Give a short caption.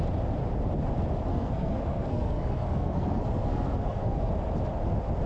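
Car driving along: a steady rush of road and wind noise that holds even throughout.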